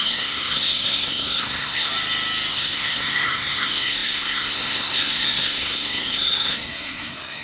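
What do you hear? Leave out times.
Power tool, most likely an angle grinder, cutting through rusted steel pipe bars for a long continuous stretch, its pitch wavering as it bites.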